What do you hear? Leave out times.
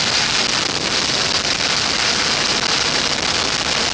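Motorcycle riding at road speed.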